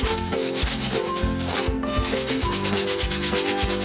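A paintbrush scrubbed rapidly back and forth on a piece of cardboard, a steady scratchy brushing. The bristles are being worked almost dry of paint, ready for dry brushing.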